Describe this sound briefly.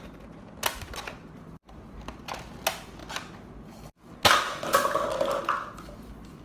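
Toy AUG rifle shooting at a stack of paper cups: a scatter of sharp clicks and light shots.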